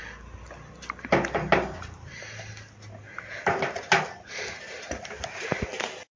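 Rubber-jacketed power cord of an electric heater being uncoiled by hand: soft rustling and rubbing with scattered light clicks and taps as the cord knocks against the heater's plastic base.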